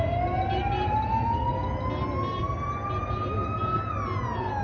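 Siren wailing: its pitch climbs slowly for about four seconds, then drops off near the end, over general street noise.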